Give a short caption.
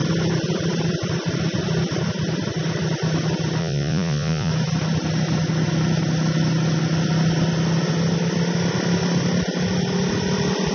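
Motorcycle engine running under way, a steady hum picked up by a camera mounted on the bike.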